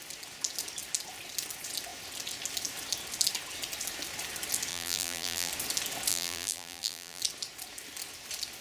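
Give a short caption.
Rain falling steadily, a hiss made of many separate drops ticking down.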